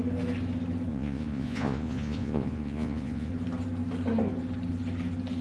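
Spatula stirring thick cookie dough in a plastic bowl: soft scraping and squishing with a few faint clicks, over a steady low hum.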